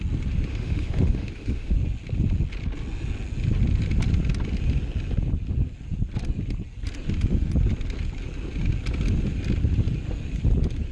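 Mountain bike riding down dry dirt singletrack: tyres rolling and crunching over dirt and small rocks, the bike rattling with irregular clicks over bumps, under steady wind noise on the microphone.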